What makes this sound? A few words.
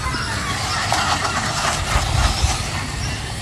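bird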